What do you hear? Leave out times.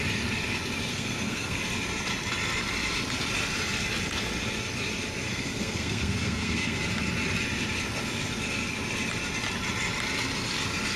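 Battery-powered toy train motor running with a steady whir.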